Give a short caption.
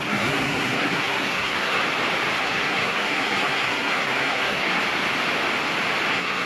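Huge waterfall.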